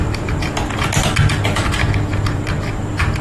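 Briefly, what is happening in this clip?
Computer keyboard keys pressed in quick clusters of clicks with short pauses between, over a faint steady low hum.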